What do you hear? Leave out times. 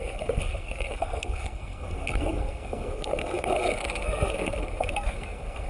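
Muffled water sounds heard with the microphone underwater: a steady low rumble and sloshing, with bubbling and scattered clicks and knocks.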